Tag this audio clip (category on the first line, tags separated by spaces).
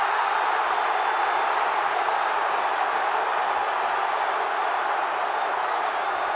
Soundscapes > Other
Football Goal